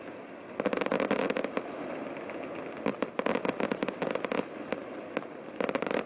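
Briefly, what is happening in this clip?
Aerial fireworks crackling and popping densely and without pause, many small reports overlapping.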